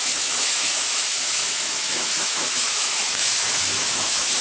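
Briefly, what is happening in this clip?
Compressed-air gravity-feed spray gun hissing steadily as it sprays surfacer primer onto body panels. The hiss is broken by several brief gaps.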